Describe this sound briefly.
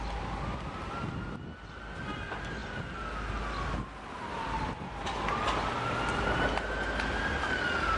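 An emergency vehicle's siren in a slow wail.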